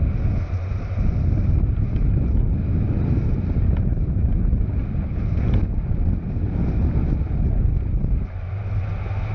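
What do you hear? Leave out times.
Airflow buffeting the microphone of a camera mounted on a hang glider in flight.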